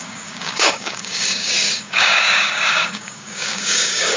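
A man breathing hard through his mouth, three long noisy breaths, in pain from the burn of a whole Trinidad Scorpion pepper. A sharp click comes about a second in.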